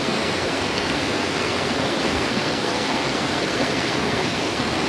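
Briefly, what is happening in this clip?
Shallow moorland stream running over rocks and stones: a steady rush of water.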